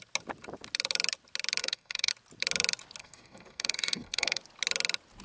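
Wooden mallet striking a carving chisel into a wooden log: a run of short, sharp blows at roughly two a second, pausing briefly a little past the middle.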